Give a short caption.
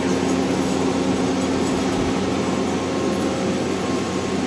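Engine of a multi-axle heavy-load transporter running steadily as it crawls past, a droning hum with a few held low tones over rolling noise, slowly fading as it moves away.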